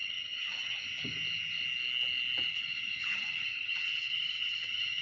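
Night insect chorus of crickets: a steady, high-pitched drone, with a second insect calling in even pulses several times a second above it. A few faint knocks and rustles come through underneath.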